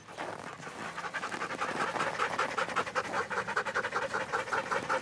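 Husky sled dogs in harness panting, a quick, even run of breaths that grows stronger about a second in.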